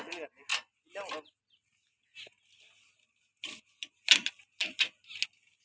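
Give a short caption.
Brief, scattered snatches of a voice with silent gaps between them; the tractor engine is not running.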